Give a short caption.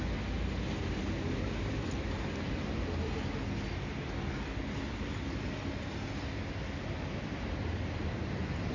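A steady low rumbling background noise.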